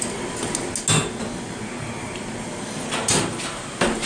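Stainless-steel phone cabinet door in an elevator cab being opened and shut by its small handle, with two sharp metallic clacks, one about a second in and one about three seconds in.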